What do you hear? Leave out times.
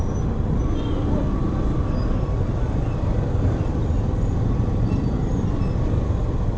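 Slow, jammed city road traffic heard from a moving motorcycle: a steady low rumble of engines and road noise.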